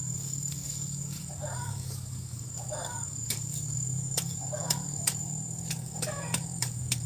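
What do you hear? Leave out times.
A steady, high-pitched insect drone with scattered sharp clicks throughout; the clicks are the loudest sounds.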